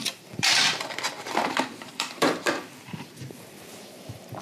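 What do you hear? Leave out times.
Clear plastic blister packaging being handled and opened to free a diecast toy car: irregular crinkling, crackling and clicking of the plastic and card.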